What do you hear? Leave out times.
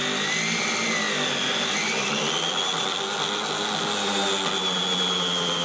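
Angle grinder with a cutting disc sawing through the plastic seam of a sealed washing-machine tub, its motor whine wavering up and down in pitch as the disc works along the cut.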